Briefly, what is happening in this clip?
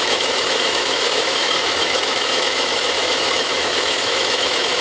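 Milling machine running steadily with its cutter milling a plastic block, a continuous mechanical whir of spindle and cut with no pauses.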